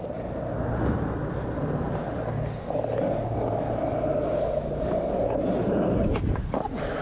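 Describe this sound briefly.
Skateboard wheels rolling over rough asphalt with a steady rumble.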